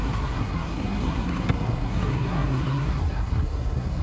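Motorcycle engine running at a steady low speed while riding, with wind rush on the microphone.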